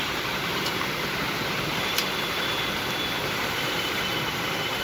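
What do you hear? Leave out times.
Steady whir of a fan running.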